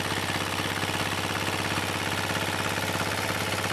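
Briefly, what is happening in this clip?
Kirloskar power tiller's single-cylinder engine running steadily under load while its rotary tines churn through dry, stony soil.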